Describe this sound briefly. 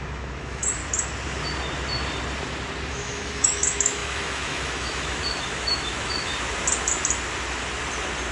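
Small birds chirping: short, high calls scattered through, over a steady low outdoor rumble.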